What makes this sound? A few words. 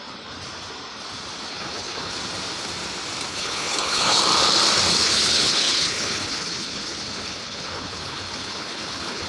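model train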